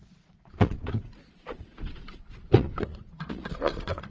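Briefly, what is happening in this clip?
Handling noise of a camera being carried down into a sailboat's cabin: irregular rustling and knocks.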